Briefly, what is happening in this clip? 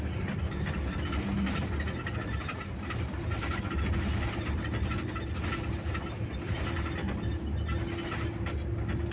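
Bus engine running under way with road noise, heard from the driver's seat.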